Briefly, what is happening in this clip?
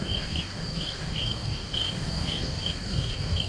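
Leopards growling as they mate.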